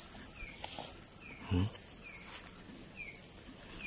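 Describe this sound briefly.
Night chorus of insects: a steady, high, rapidly pulsing cricket trill.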